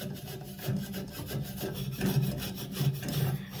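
An abrasive pad scrubbed quickly back and forth along a copper pipe, cleaning up a freshly soldered joint, in a steady run of repeated rasping strokes.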